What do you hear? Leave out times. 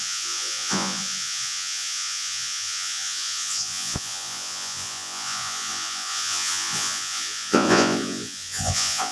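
Sliced snake gourd sizzling steadily in oil in a metal kadai.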